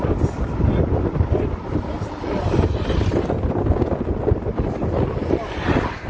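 Wind buffeting the microphone over the low rumble of a moving car, heard from inside the car.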